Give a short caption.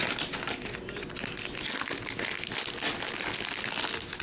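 Plastic and foil trading-card pack wrapping crinkling in irregular bursts as hands handle it, with small sharp crackles in between.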